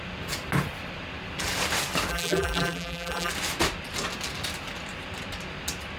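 Handling noise as a cardboard box is opened and a jersey in a clear plastic zip-top bag is taken out: a few sharp knocks and taps, the loudest about half a second in, with plastic crinkling in the middle.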